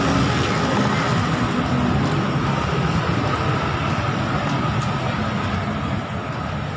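Outdoor crowd ambience: a steady rumbling hubbub with faint voices, fading out near the end.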